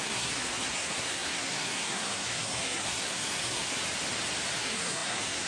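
Steady, even rush of a two-tier waterfall, with no other event standing out.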